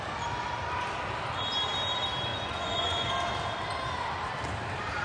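Busy gym noise at a volleyball match: balls thudding on the court and a crowd chattering, steady throughout.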